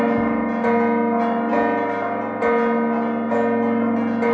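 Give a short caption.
Six church bells ringing the festive peal (mota) that marks the close of a Maltese feast.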